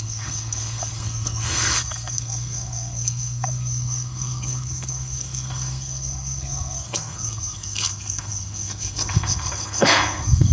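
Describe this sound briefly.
Cleaver knocking and scraping against a fish on a wooden chopping block.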